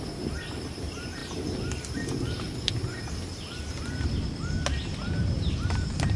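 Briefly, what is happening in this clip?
Tropical forest ambience.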